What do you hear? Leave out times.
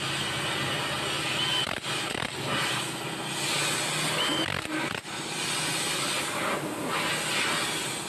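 Metal hand tools clicking, knocking and scraping on a Suzuki GD110 motorcycle engine's crankcase as it is taken apart, over a steady background hum.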